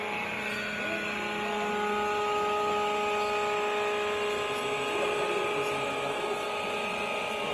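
Hydraulic core plug press machine running: a steady mechanical hum with several held whining tones, a little louder from about one and a half seconds in.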